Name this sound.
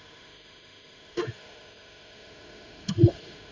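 background noise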